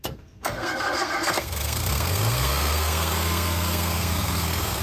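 Austin-Healey Sprite's BMC A-series four-cylinder engine cranking briefly on the starter, catching about two seconds in and revving up, then running steadily. It is started with the key from the dashboard.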